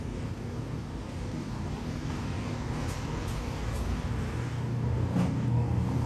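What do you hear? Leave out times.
Road traffic noise.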